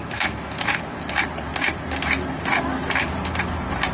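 A hammer tapping on a ceiling fan's metal parts to knock a stuck piece loose: sharp metallic taps about twice a second, the loudest about half a second in.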